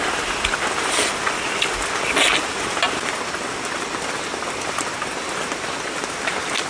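Scattered soft clicks, small wet tearing sounds and rustles as boiled chicken is pulled apart by hand over a pot of broth, after a wooden spoon stirs the pot. Underneath is a steady outdoor hiss.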